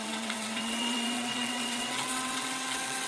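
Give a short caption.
Electric mixer grinder blending chocolate ice cream and milk into a milkshake.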